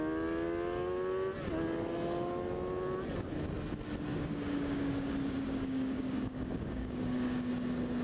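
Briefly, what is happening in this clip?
Inline-four engine of a 2003 Kawasaki ZX-6R 636 motorcycle running steadily at cruising speed.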